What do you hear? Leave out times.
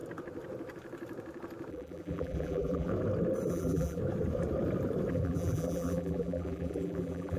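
Scuba diver's breathing through a regulator heard underwater.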